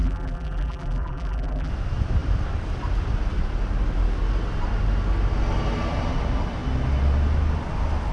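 Busy street traffic noise from a line of cars in slow, queued traffic, with a steady low rumble.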